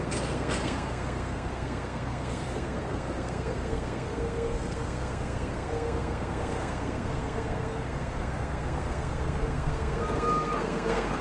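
Subway train rolling slowly through a rail yard: a steady low rumble with a faint, wavering wheel squeal that comes and goes, and a couple of sharp clicks near the start. The low hum stops shortly before the end.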